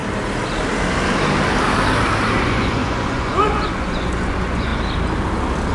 Berlin: Vermessungspunkt Maybachufer / Bürknerstraße - Klangvermessung Kreuzkölln ::: 15.04.2011 ::: 11:48
Berlin, Germany, 15 April